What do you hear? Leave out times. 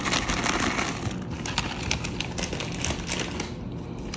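Plastic bag of shredded cheese crinkling as the cheese is shaken out of it, with many small crackles and clicks.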